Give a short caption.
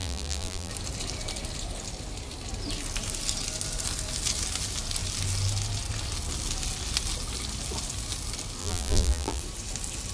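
Food sizzling and frying in a pan over a small wood-burning stove, stirred now and then with a utensil, with scattered sharp ticks.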